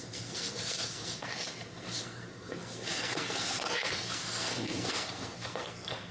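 Small handling noises of a screwdriver working the screws that hold a die-cast figure to its display base: scattered clicks and scrapes, with a sharper knock about four seconds in.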